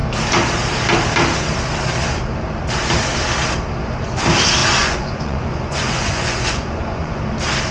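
Commercial dish-room noise: a steady machine rumble, with bursts of hissing spray switching on and off and a few sharp clatters of dishware, several of them close together near the end.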